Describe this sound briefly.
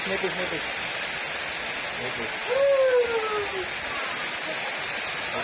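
Steady hiss of rain.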